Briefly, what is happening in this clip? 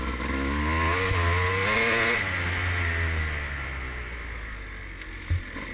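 Dirt bike engine heard from the rider's helmet on a trail ride.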